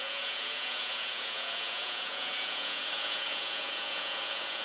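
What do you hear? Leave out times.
240-grit sandpaper held against a wooden yoyo spinning on a Record Power lathe.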